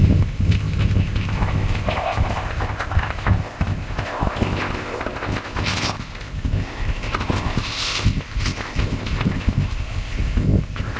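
Wind buffeting the microphone over the rumble and rattle of a mountain bike riding a dirt singletrack trail, with two brief hissing scrapes about five and a half and seven and a half seconds in.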